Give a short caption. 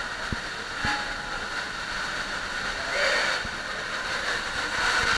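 Steady hiss of running water at a water-park slide.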